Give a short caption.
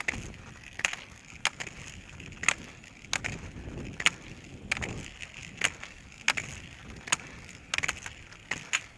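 Roller-ski pole tips striking the asphalt path in a steady skiing rhythm.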